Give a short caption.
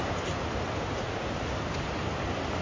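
Steady rushing of water from nearby cascades, an even noise with no let-up.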